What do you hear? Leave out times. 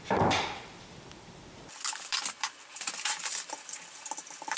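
Glued end-grain wooden blocks knocking and clicking together as they are stacked and pushed into an end-grain butcher block: many short, sharp, irregular knocks, thickest in the later part.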